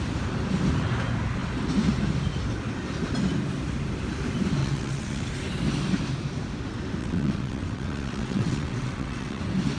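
Double-stack intermodal freight train rolling past: a steady low rumble of the well cars on the rails that swells and eases about every second.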